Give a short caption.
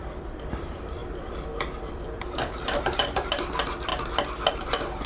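Wire whisk beating egg and sour cream in a bowl.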